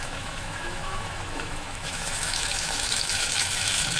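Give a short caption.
Masala-coated taro pieces deep-frying in hot oil in a steel kadai.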